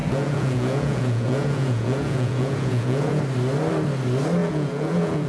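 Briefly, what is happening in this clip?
Turbocharged Honda K24A2 four-cylinder race engine running under load on a hub dyno.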